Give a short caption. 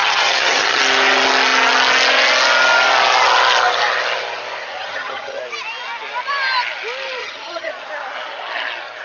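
Aerobatic propeller plane's piston engine running loud at high power, its note sliding in pitch as the plane climbs and manoeuvres.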